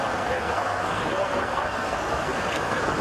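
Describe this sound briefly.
Tornado winds rushing around a storm-intercept vehicle.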